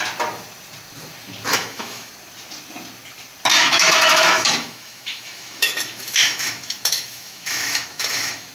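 Kitchen handling sounds: a metal spoon clinking against a glass jar and scraping through the granules inside, among several short knocks and rattles. The busiest, loudest rattle comes about three seconds in.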